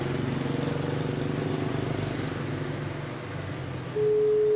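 A single steady mobile-phone ringback tone about four seconds in, lasting under a second: the line ringing while a call waits to be answered. Before it, a motor engine hum that fades away slowly.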